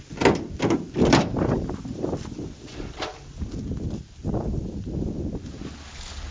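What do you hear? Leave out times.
Chevrolet pickup truck engine running as the truck is backed into position, its note rising and falling a few times.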